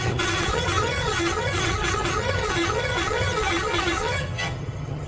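Bus horn sounding a warbling tone that swings up and down in pitch about once every three-quarters of a second, starting a moment in and cutting off about four and a half seconds in, over the low rumble of the engine and road.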